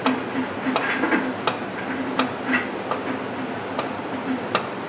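Irregular sharp clicks, roughly two a second, over a faint hum that comes and goes.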